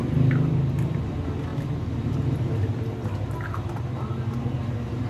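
A steady low motor hum, with light clicks of plastic toys being handled in a water-filled basin.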